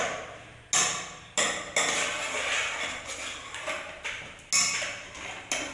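Wire whisk beating pancake batter in a metal pot, scraping through the mix with about six sharp knocks as its wires strike the side of the pot, while mashing banana into the batter.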